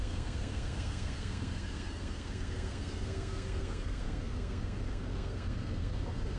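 Steady city street ambience: an even hiss over a low rumble, with no single event standing out.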